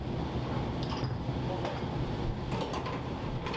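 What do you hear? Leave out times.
Udon shop kitchen noise: a steady hum.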